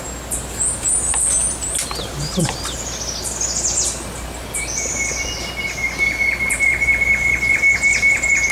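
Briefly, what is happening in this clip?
Wild forest birds calling.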